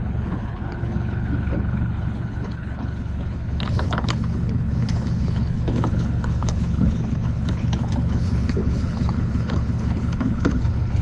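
A steady low rumble with a faint steady whine above it. From about four seconds in come scattered clicks and knocks of a plastic clamp-on rod holder being handled and adjusted on a small boat's gunwale.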